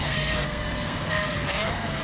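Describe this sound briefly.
Small handheld electric rotary tool running with a high whine, its pitch dipping again and again as the spinning bit is pressed into a small part to cut and trim it.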